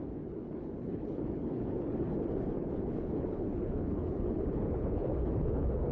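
Wind buffeting the microphone: a low, even rumble with no tones that slowly grows louder.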